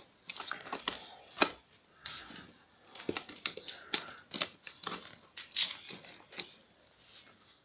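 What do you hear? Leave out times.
Snap-off utility knife slitting the packing tape on a cardboard box, with the tape tearing open: many short, irregular cutting strokes with brief pauses between them.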